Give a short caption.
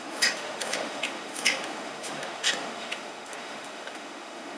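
A miniature knife slicing a tiny garlic clove on a small wooden cutting board.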